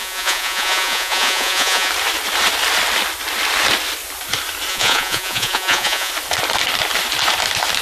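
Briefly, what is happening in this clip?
Packing material crinkling and rustling in the hands as a tightly wrapped shipping container is unwrapped, in dense, irregular crackles.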